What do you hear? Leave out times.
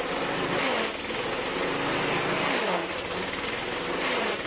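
Petrol-engine grass chopper running under load as bundles of odot (dwarf napier) grass are fed into its blades, with a constant chopping clatter.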